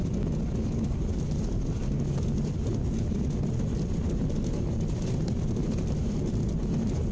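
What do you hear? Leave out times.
Steady engine and road noise of a small Mitsubishi Mirage hatchback, heard inside the cabin while it drives along a wet road.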